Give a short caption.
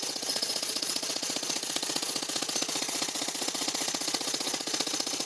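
Handheld jackhammer hammering continuously as its chisel breaks up rocky ground.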